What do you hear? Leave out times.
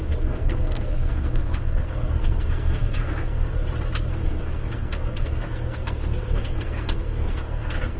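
Steady low engine and road rumble inside the cab of a van-based motorhome driving slowly, with scattered light clicks and rattles.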